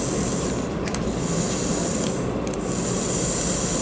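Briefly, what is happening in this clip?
Coil of a freshly wicked, juice-soaked rebuildable dripping atomizer (Pantheon Vape Lab Veritas RDA) fired again and again with the top cap off.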